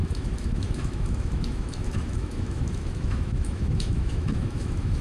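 Sliced onion, carrot and green beans sizzling in oil in a steel kadai, a steady crackling hiss with scattered small ticks, while a metal spatula stirs and scrapes them around the pan.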